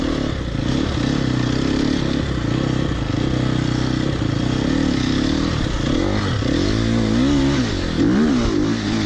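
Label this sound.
dirt bike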